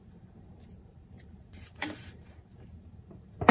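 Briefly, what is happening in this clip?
Hands rubbing salt into raw tuna and salmon in a stainless steel tray: gritty scraping and rubbing, broken by irregular sharp clicks and taps against the metal tray.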